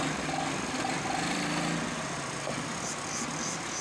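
Small ATV's engine running steadily as the quad bike rolls slowly, with a couple of short clicks.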